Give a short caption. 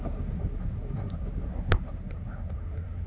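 Car engine and road noise heard from inside the cabin while driving.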